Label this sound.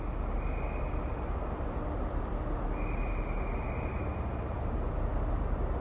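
ambient rumble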